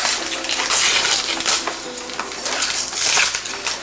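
Christmas wrapping paper being torn and crinkled by hand as a gift is unwrapped: a run of short rips and rustles, the loudest about three and a half seconds in.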